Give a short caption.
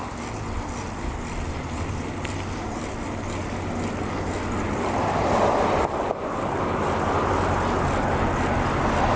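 Road traffic.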